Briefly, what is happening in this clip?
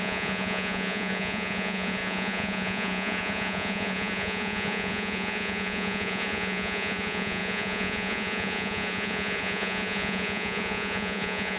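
Countertop blender running steadily at an even pitch, pureeing cranberries, raisins and water into a thick wine must.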